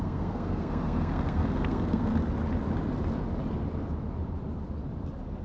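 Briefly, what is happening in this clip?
A motor vehicle passing by over a steady low traffic rumble.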